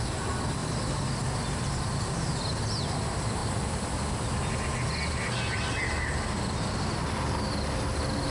Paper Dome, Taomi, Nantou County - Birds singing
Birds singing, Bell hit, A small village in the evening
Zoom H2n MS+XY